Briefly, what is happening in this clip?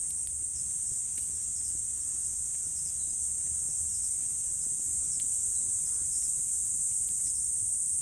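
Steady high-pitched drone of a forest insect chorus, over a low rumble.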